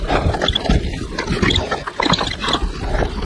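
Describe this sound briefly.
Road bike tyres rolling slowly over loose sand and gravel, with an irregular crackling crunch and small rattles from the bike.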